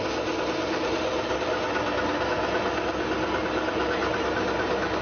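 Snack-chip production line machinery running: a steady, unbroken machine hum with several constant tones over a rumbling noise.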